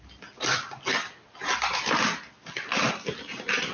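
White paper wrapping and brown packing tape being torn open by hand on a parcel, in several short rips with pauses between them.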